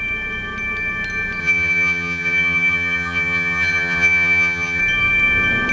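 Twinkling chimes in the soundtrack: a high ringing tone held steady, with light tinkling strikes scattered over it.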